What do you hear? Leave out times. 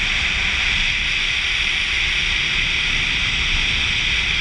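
Steady wind rush over the camera on a sportbike cruising at road speed.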